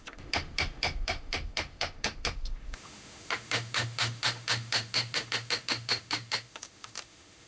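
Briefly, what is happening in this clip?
Steel chisel being struck by a hammer, chopping into a hardwood block.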